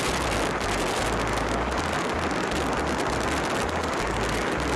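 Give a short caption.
Moving road vehicle heard from on board: loud, steady rushing of wind over the microphone with gusty low rumble, over engine and road noise.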